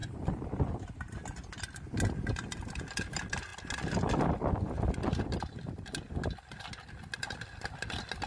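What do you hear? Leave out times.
Popcorn kernels popping and rattling inside a lidded pot on a gas-canister camping stove: many sharp, irregular clicks over a steady rushing noise.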